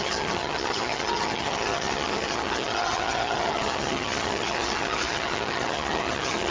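Big Thunder Mountain Railroad mine-train roller coaster rolling and rattling along its track through a tunnel, heard from a seat on the train, with a brief high squeal about two and a half seconds in.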